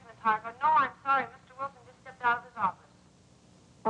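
Speech only: a woman talking in short phrases.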